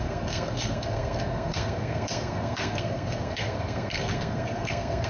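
Snow crab claw shell being picked and pried apart by fingers: scattered small sharp clicks and cracks, a dozen or so at irregular intervals, over a faint steady hum.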